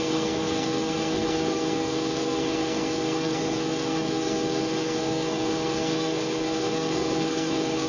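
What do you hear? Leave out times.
Robinson R44 helicopter running: a steady hum with several constant tones over an even hiss.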